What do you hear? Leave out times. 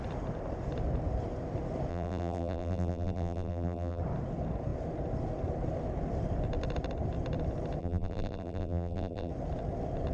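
Wind and road noise on the microphone of a camera riding on a moving bicycle.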